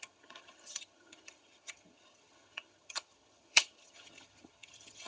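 Small clicks and taps of a marker and card being handled on a cutting mat, with one sharp click about three and a half seconds in, then a brief rustle of card stock being moved.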